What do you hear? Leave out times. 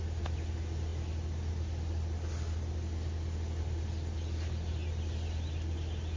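A steady low motor drone, unchanging in pitch.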